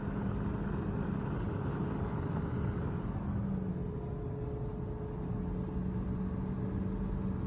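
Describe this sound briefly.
Car engine and road noise heard from inside a moving car: a steady engine drone that dips slightly in pitch a couple of times, over tyre and wind noise.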